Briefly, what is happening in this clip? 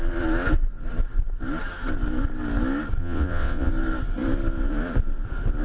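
KTM dirt bike engine revving up and down again and again as the throttle is worked on a rough trail, picked up close by a camera on the bike, with knocks and rattles from the bumps.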